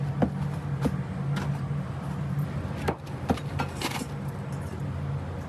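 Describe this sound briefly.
Hawker centre ambience: a steady low hum with scattered sharp clinks and knocks of crockery and utensils.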